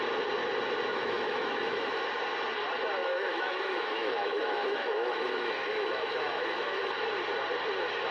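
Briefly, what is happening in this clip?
Galaxy CB radio's speaker hissing with loud steady band static that cuts in suddenly just after the microphone is released, with faint warbling, garbled voices buried in the noise.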